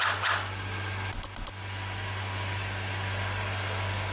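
Ice-plant refrigeration machinery, a Bitzer semi-hermetic compressor and its electric motors, running with a steady hum. Two loud sharp knocks about a quarter second apart come near the start, and a quick run of four sharp clicks follows about one and a half seconds in.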